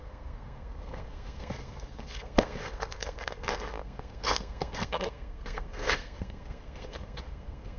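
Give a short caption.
Unboxing handling noise: cardboard packaging scraped, flapped open and torn in short irregular bursts.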